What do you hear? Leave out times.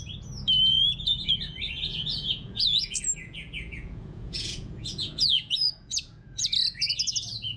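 Orange-headed thrush singing: a continuous run of quick, varied phrases of whistles and chatter, many sliding up and down in pitch, separated by brief pauses.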